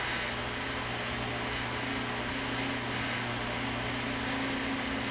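Front-loading washing machine tumbling a wash load: a steady motor hum with water and suds sloshing in the turning drum, and a low whine that comes and goes.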